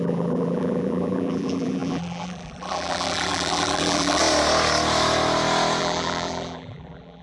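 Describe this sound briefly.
Rally vehicles racing at full throttle along a gravel stage, engines revving and climbing in pitch as they approach and pass, in a few separate passes.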